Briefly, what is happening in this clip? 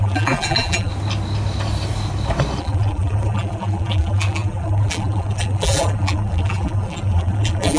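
Chopsticks and a spoon clinking and scraping against a ceramic plate and bowl while eating rice, in light scattered clicks over a steady low hum.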